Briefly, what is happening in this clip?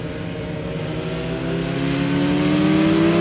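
Kawasaki Z1000J race bike's air-cooled inline-four under hard acceleration.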